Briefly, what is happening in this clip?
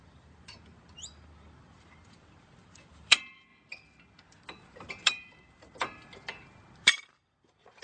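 Old front brake pads being worked loose and pulled out of the caliper bracket of a 2005 Ford Ranger: irregular metallic clicks and clinks of the pads' steel backing plates and clips against the bracket, some with a short ring.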